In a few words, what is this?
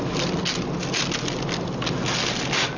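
paper bag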